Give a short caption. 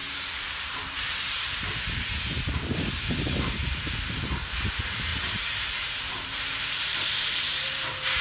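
Steam locomotive hissing loudly as it starts slowly away with its cylinder cocks open.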